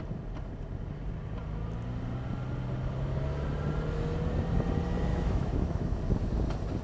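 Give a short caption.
Motorcycle engine and wind rush on the microphone while riding.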